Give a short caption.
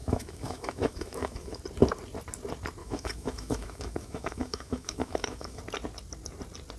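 A person biting and chewing white, chalk-like blocks coated in a thick brown paste, with sharp, irregular crunches.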